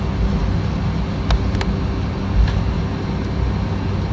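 Airbus A320 cabin noise while taxiing: a steady low rumble of the engines with a constant hum, and a few light clicks about a second and a half and two and a half seconds in.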